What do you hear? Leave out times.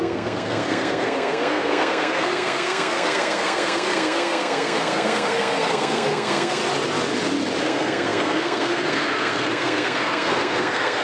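Several dirt late model race cars' V8 engines running together around the dirt oval, a loud continuous engine sound with pitch rising and falling as the cars lift and accelerate through the corners.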